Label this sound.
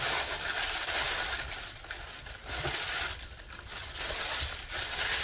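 tissue paper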